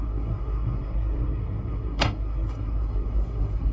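Car driving, heard from inside the cabin: a steady low rumble of engine and road noise, with one short sharp click about two seconds in.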